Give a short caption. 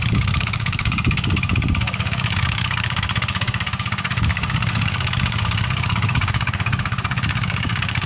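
An engine running steadily at a low, even speed, a continuous hum with no changes.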